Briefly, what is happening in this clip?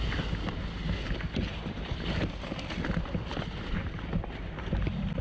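Wind buffeting the microphone in a heavy low rumble, with leaves and branches rustling and crackling as someone pushes through dense bushes.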